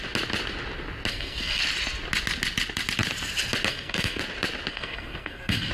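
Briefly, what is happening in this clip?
Fireworks going off overhead: a dense, irregular run of sharp bangs and crackles.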